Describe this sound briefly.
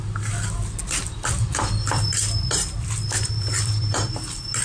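Metal fork clinking and scraping against a ceramic plate while mixing raw shrimp with egg and flour batter.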